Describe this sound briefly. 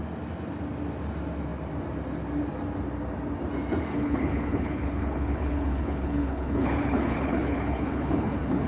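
Canadian National train running past.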